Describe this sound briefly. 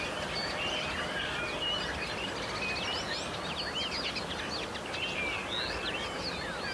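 Many small birds chirping and twittering with short rising and falling calls, faint, over a steady low background noise.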